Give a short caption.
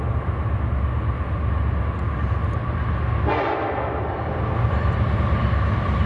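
Diesel freight locomotive's air horn sounding a long held chord as the train approaches the crossing, over the low rumble of the locomotive.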